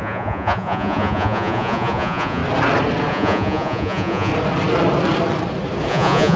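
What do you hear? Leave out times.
Fighter jet engine noise as the jet flies a display overhead.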